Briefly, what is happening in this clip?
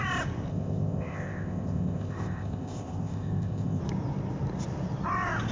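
A bird calling in quick runs of harsh, crow-like calls.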